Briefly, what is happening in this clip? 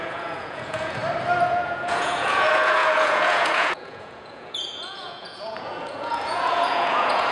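Basketball game sound in a gymnasium: a ball bouncing on the hardwood and a crowd of voices that swells several times into loud cheering, with sudden jumps in the sound where one game clip cuts to the next.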